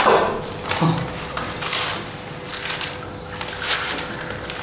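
Sheets of paper being handled and turned over, a few soft, faint rustles and crinkles, after a short sharp sound at the very start. A faint steady hum lies under it.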